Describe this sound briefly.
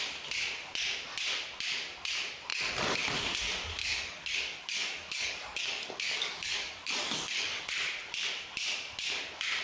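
Boxing gloves and footwork during sparring.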